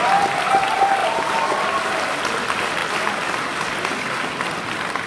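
Audience applauding, a dense steady clapping that slowly eases toward the end.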